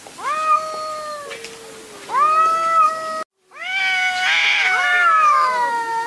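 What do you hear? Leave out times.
Domestic cat yowling.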